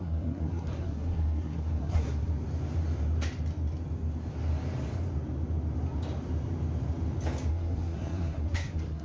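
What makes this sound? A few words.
bread machine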